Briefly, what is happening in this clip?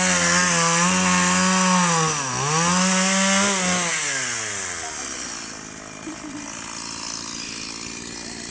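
Stihl MS 170 two-stroke chainsaw running at high revs with a steady pitch. It dips briefly.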